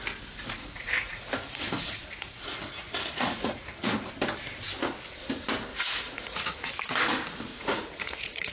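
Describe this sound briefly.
Footsteps on a narrow wooden spiral staircase.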